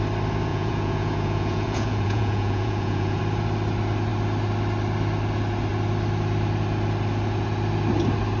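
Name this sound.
garbage truck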